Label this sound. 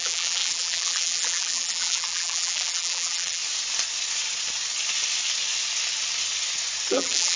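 frying food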